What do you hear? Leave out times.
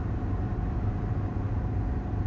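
Car driving at speed, heard from inside the cabin: a steady low rumble of tyres and engine that does not change.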